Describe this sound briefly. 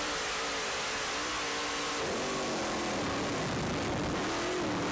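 Dirt late model race car's V8 engine running hard at full racing speed, heard loud from inside the cockpit.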